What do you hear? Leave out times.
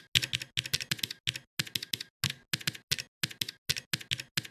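Rapid typing on a computer keyboard.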